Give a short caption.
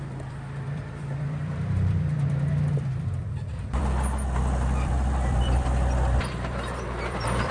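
Diesel engine of heavy earthmoving machinery running steadily.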